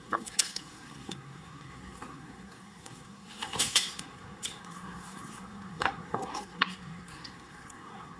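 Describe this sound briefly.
Scattered eating sounds: short mouth smacks and chewing, with spoons clinking and scraping against plastic bowls of rice.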